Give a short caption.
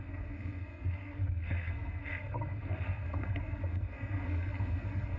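Water rushing and splashing along the hull of a heeled sailboat moving fast through choppy water, with wind buffeting the microphone in a steady low rumble.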